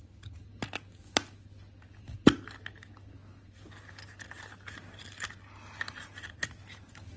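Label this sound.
paper leaflet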